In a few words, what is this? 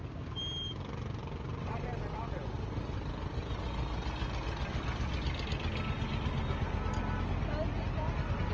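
crowd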